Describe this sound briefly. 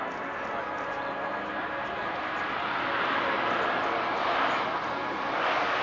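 Twin Rolls-Royce AE 2100 turboprop engines and six-blade propellers of a C-27J Spartan transport aircraft, with a steady propeller drone as it lands.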